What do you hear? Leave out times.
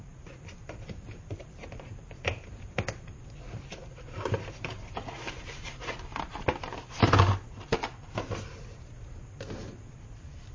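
Unboxing handling noise: a rugged power bank being lifted out of its cardboard box and plastic insert tray, with scattered taps, clicks and rustles of packaging.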